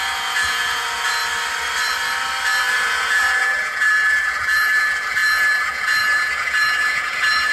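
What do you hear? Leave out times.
Model train rolling past close by.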